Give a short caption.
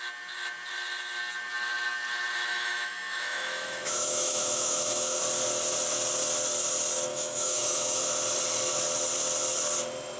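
Bench grinder running a fine brass wire wheel, with a steady motor whine. Small binocular parts are pressed against the wheel in turns, adding a scratching hiss as the old black finish is stripped to bare brass.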